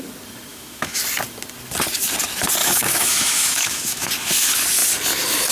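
Folded paper setup guide being unfolded and handled: paper rustling and crackling, starting about half a second in and getting louder from about two seconds in.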